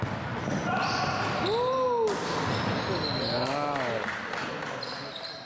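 Basketball game in a gymnasium: a ball bouncing on the court and players' voices over the gym's din, with two short wavering calls in the middle. The sound fades out near the end.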